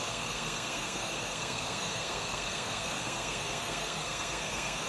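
Hot air rework station nozzle blowing a steady rushing hiss with a faint high whine, heating solder balls through a BGA reballing stencil to reflow them onto the chip.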